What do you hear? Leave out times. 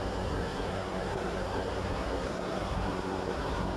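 Wind buffeting an outdoor microphone on an open lava field: a steady rushing noise, heaviest at the low end.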